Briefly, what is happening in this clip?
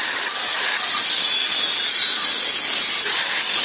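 Angle grinder cutting into a stainless-steel exhaust pipe. It starts suddenly, and its loud whine dips and recovers as the disc bites the metal.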